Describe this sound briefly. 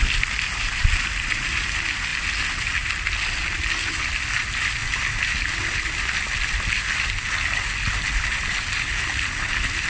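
Steady outdoor ambient hiss with a faint low rumble underneath, starting abruptly.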